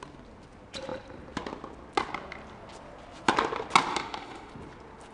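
Frontenis rally: the rubber ball is struck by strung rackets and smacks off the concrete walls, giving about six sharp, irregular knocks, each with a short ring.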